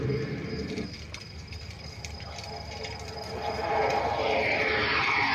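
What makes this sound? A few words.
vehicle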